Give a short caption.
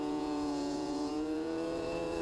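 Yamaha sport ATV's engine revving up and down over and over as it is ridden hard, its pitch climbing and dropping with each twist of the throttle.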